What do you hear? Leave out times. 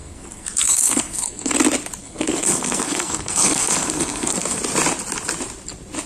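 Lay's potato chips being bitten and chewed: a long run of crisp, irregular crunches.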